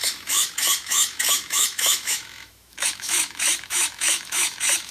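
Elevator and rudder servos of an E-flite Air Tractor RC plane driving back and forth in quick strokes: a short gear-train buzz about three times a second, with a brief pause a little past halfway. The servos are set to a 22 ms frame rate and move cleanly, without the jitter they had at 11 ms.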